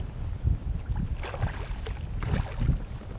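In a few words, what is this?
fish splashing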